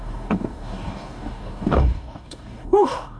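A person getting into a car: knocks and rustling, then a car door shutting with a low thud about halfway through, followed by a few small clicks and a short voice-like sound near the end.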